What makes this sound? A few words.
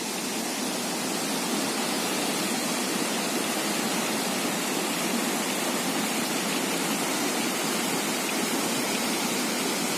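waterfall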